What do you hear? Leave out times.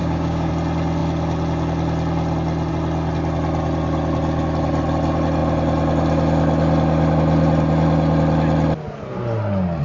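McLaren 720S twin-turbo V8, just started, idling loudly and steadily through a non-valved titanium double X-pipe exhaust with free-flow downpipes.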